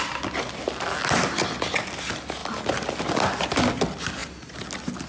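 Cardboard KFC meal box being handled and opened by hand: paper-and-cardboard rustling and crinkling with sharp crackles, loudest about a second in and again about three seconds in.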